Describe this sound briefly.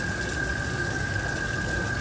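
Kitchen faucet running a steady stream of water into a stainless steel sink, with a steady high whistling tone under the splashing.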